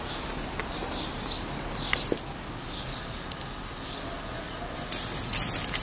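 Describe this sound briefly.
Akita puppies' paws scuffling and crunching over loose gravel, with runs of short high chirps and a few sharp clicks.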